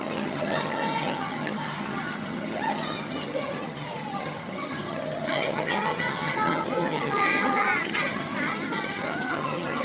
Avenue Michal, Paris, France - Walk in Buttes-Chaumont from the main gate to the lake
Walk-in, by winter day, Buttes-Chaumont parc from the main gate to the lake, I took several ambiances in front of the main gate and into the parc: Traffic outside of the parc, the chirp of the bird in the woods, and the screech of the children, snatches of jogger's conversations and stroller's
France métropolitaine, France, 22 January 2021, 11:34